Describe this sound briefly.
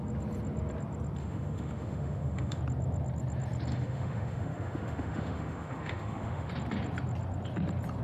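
Tennis ball being hit back and forth in a slow rally.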